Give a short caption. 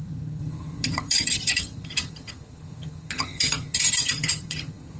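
Metal spanner clicking and clinking against the distributor hold-down clamp bolt on a big-block Chevy as it is tightened, in short clusters of sharp ticks: the distributor being locked in place after the ignition timing is set.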